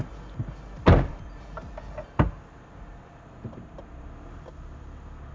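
A Toyota Land Cruiser HDJ100's 1HD-FTE straight-six turbo-diesel idles low, heard from inside the cab. Over it come two loud thumps about a second and a half apart, with lighter clicks and knocks around them, as the driver settles into his seat.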